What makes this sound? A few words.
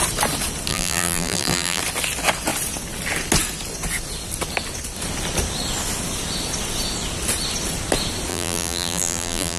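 wood chopping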